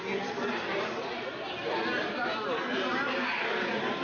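Background chatter of many voices talking at once in a large gym.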